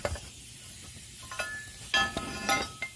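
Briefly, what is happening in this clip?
Metal clinking and knocking.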